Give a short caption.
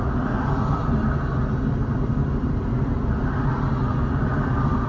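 Steady low rumble of highway traffic.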